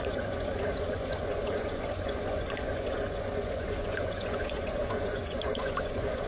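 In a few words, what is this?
ambient noise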